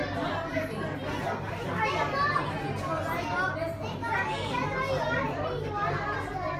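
Children's voices chattering and calling out over one another, with a steady low hum underneath.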